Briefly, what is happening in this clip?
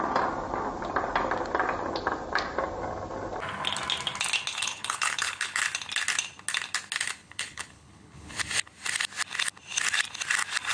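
Wooden balls rolling down wooden marble-run tracks.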